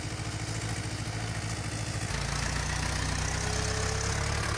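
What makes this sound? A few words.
tractor engine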